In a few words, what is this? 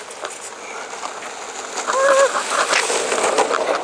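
longboard wheels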